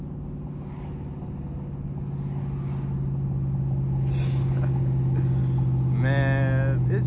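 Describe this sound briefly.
Dodge Charger Scat Pack's 392 (6.4 L) HEMI V8 heard from inside the cabin, cruising steadily.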